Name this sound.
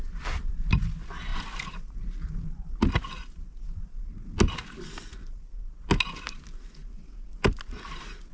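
tool strikes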